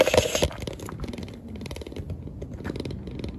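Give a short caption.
Low, uneven wind rumble and handling noise on a phone microphone.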